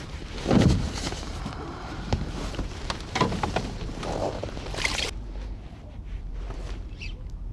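Irregular knocks and rustling of handling noise, with a heavier thump about half a second in and a few short scrapes around the middle; quieter in the last few seconds.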